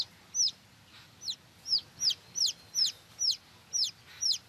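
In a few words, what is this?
chick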